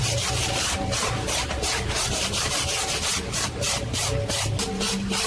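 Rhythmic back-and-forth scraping of a hand tool on a hard surface, about four strokes a second.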